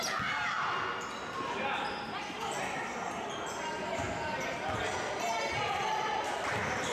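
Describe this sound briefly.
Basketballs bouncing on a hardwood gym floor, with many overlapping, indistinct voices echoing in the large hall.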